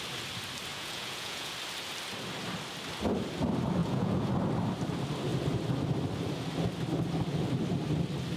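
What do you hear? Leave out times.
Steady heavy rain falls throughout.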